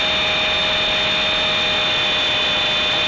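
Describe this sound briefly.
Blade 400 electric RC helicopter's motor and rotor, recorded by a camera mounted on the helicopter: a loud, steady whine at constant head speed.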